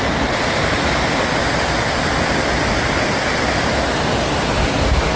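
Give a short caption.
A woodland torrent running steadily, an even hiss of flowing water.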